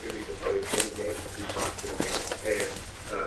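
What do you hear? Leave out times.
Scattered clicks, taps and crinkling of plastic trading-card supplies (top loaders and sleeves) being picked up and handled on a table, with a faint background voice underneath.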